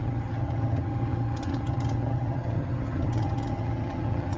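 Small electric motors of a toy RC excavator running with a steady hum and whine as its arm and bucket move, with three short bursts of sharp clicking.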